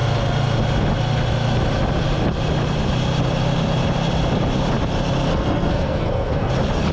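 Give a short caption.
Steady engine drone at an even level, with a strong low hum and a few held higher tones.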